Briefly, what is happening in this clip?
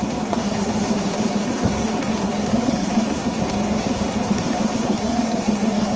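An engine idling with a steady, unchanging low hum.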